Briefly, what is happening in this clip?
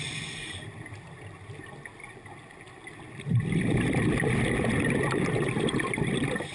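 Scuba diver breathing through a regulator underwater: a soft hiss on each inhale.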